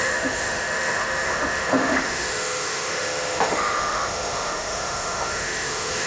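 Electric dog-grooming clippers running with a steady hum, with a few brief clicks, the loudest about halfway through.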